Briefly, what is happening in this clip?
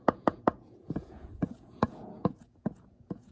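Cornstarch crunching and squeaking as a spatula pats and presses it into a mound on a plate.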